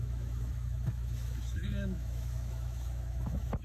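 Motor cruiser's inboard engines running steadily while underway, a constant low drone, with a brief dip just before the end.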